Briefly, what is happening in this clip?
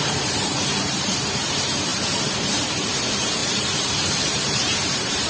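Carp frying in hot oil in a pan, a steady sizzle.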